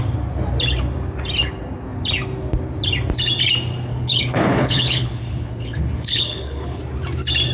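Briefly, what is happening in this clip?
Budgerigars chirping, a quick string of short, high chirps.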